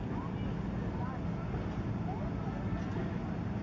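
Steady low hum of an inflatable bounce house's electric air blower running continuously to keep it inflated, with children's voices calling out briefly over it.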